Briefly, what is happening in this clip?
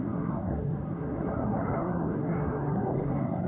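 Jet airliner engines passing overhead: a broad, steady rumble, strongest in the low range, that grows louder as the plane approaches.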